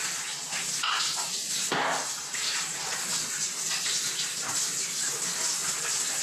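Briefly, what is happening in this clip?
Water in a jacuzzi tub: a steady rush of water, with scattered splashes and knocks.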